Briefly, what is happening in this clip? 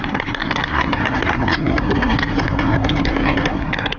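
Portable fire pump engine running steadily.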